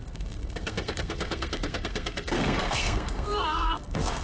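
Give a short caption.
Rapid battlefield gunfire and machine-gun fire crackling steadily in the distance.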